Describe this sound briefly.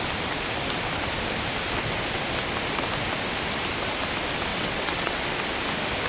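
Steady rain falling, with the fine ticks of many individual drops landing.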